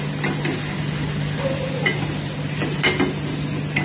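A perforated steel skimmer clinks against the kadai a few times, the strongest about three seconds in, as puffed fried puris are lifted out of hot oil, over a faint sizzle of the oil and a steady low hum.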